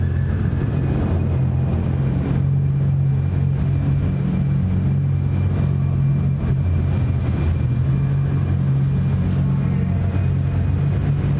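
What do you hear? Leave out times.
Car engines and exhausts running at low revs as cars roll slowly past, a steady deep rumble inside an underground parking garage.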